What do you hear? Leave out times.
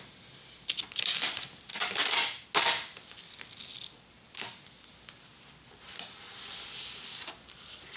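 Vinyl livery stripe being worked on a car's body during a wet install.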